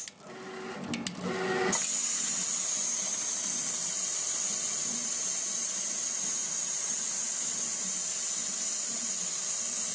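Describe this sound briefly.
Richpeace automatic pattern sewing machine running and stitching along a shoe-upper template, a steady high-pitched machine sound.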